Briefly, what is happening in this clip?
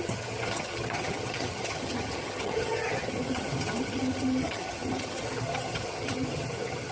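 Boiled potato strips frying in hot oil in a wok: a steady sizzle with scattered sharp pops.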